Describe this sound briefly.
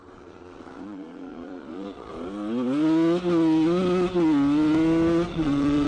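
Suzuki RM 80/85 small two-stroke motocross bike engine being ridden hard, revving up and down.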